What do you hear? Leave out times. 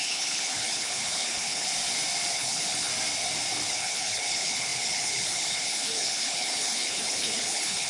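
Thermwood C67 DT five-axis CNC router running: a loud, steady rushing hiss.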